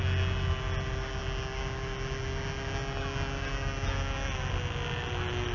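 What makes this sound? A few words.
model airplane engine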